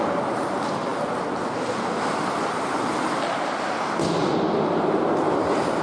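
Steady ambient noise of an ice hockey game in play in an indoor rink, skates working the ice, with one sharp knock about three and a half seconds in.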